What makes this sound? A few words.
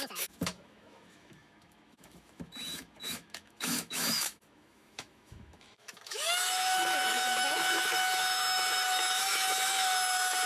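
drill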